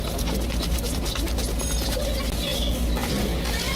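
Paper dollar bills rustling and flicking as they are counted by hand, a scatter of short crisp ticks over a low steady hum.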